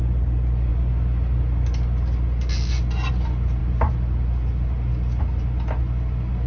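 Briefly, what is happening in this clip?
Tie straps being pulled tight around bundles of fiber in a splice tray.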